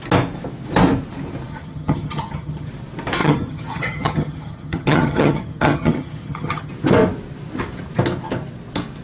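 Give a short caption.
Side cover of a Dell desktop computer case being handled and fitted onto the metal chassis: scattered clicks, knocks and scrapes.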